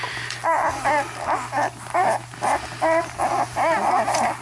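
Newborn puppies crying while they nurse: a string of short, high-pitched squeaks, about two a second.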